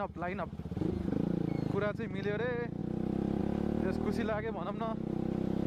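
Motorcycle engine heard from the rider's seat, pulling away from about a second in with its pitch rising steadily as it accelerates, with a man's voice talking over it.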